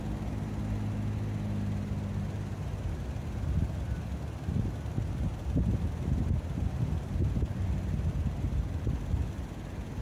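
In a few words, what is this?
engine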